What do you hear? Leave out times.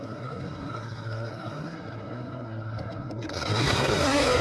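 Demolition derby car's V8 engine running steadily through open exhaust stacks.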